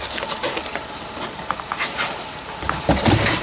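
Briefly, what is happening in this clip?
Handling noise: scattered light clicks and knocks.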